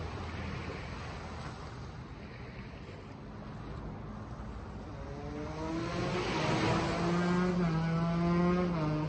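Sea waves and wind, joined about halfway through by a motor engine that comes closer and grows louder. Its steady hum drops slightly in pitch near the end.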